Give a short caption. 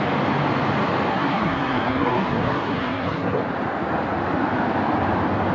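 Street traffic noise: cars driving along the road, an even rumble and hiss.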